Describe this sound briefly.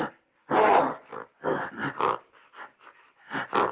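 Gorilla grunting: a fast, irregular string of short grunts.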